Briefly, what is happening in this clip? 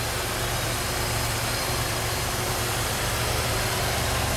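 1993 Ford F-150 Lightning's 351 Windsor V8 idling steadily, heard close in the open engine bay under a strong, even hiss.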